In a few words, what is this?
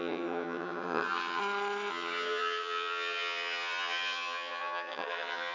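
race car engine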